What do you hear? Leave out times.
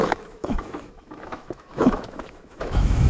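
Talaria electric dirt bike's motor whining in short bursts of throttle as the bike rides over fallen trees and branches.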